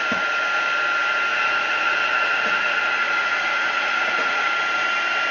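Craft heat gun switching on and running steadily, its fan rush carrying a steady high whine, as it heats puffy snow paint on a card so the paint puffs up.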